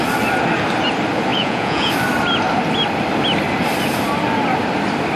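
Steady outdoor background noise, a mix of rumble and hiss. Through the middle a bird gives a run of about six short, high chirps, roughly two a second.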